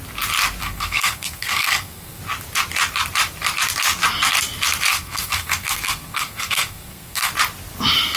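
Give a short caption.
A 4x4 puzzle cube being turned quickly by hand: bursts of rapid plastic clicks and clacks from the layer turns, broken by short pauses.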